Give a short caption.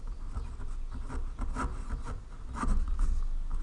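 A pen writing on paper: a run of short, faint scratching strokes as words are written by hand.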